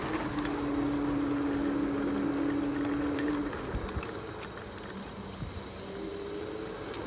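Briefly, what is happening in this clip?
Segway Ninebot Max G30 electric kick scooter riding along a path: its rear hub motor whines in a pitch that drifts up and down with speed, over a steady high whine and road noise.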